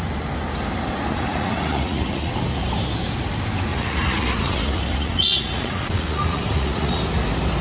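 Street traffic: several cars driving past with steady engine and tyre noise. A sharp click comes about five seconds in.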